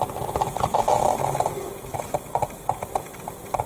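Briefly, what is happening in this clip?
Model railway train running on the track: faint, irregular light clicks and small rattles.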